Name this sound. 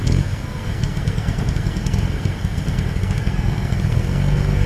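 motorcycle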